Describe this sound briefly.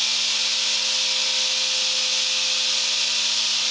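Horizontal log sawmill cutting lengthwise through a log: a steady, loud, high hiss of the blade in the wood over the even hum of the saw's motor.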